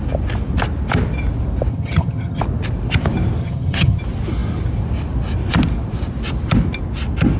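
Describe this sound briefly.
A flat steel hoof-trimming push knife shaving a donkey's hoof horn: steady scraping, broken by irregular sharp cracks as the blade slices off pieces of hard horn, a few of them much louder than the rest.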